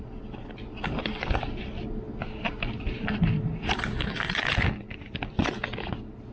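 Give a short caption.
Fishing lure packaging handled and opened by hand: plastic rustling and clicking in short bursts.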